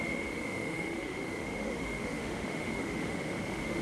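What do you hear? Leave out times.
MTR IKK-train electric multiple unit running into an underground platform and slowing as it pulls in: a steady rumble of wheels and motors.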